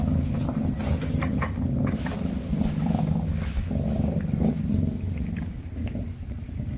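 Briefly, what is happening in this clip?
Maine Coon cat purring steadily, a low pulsing rumble, with scattered small clicks over it.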